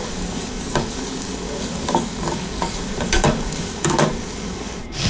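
Spatula scraping and knocking against a stainless steel kadai as cauliflower florets are stirred through fried masala, over a faint sizzle. A few sharper scrapes come about three to four seconds in, and the sizzle turns steadier near the end.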